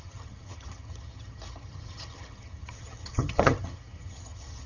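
Handling noise as shoes and clothes are moved about in an open cardboard box: faint rustles and light knocks over a steady low hum, with one louder muffled thump and rustle about three and a half seconds in.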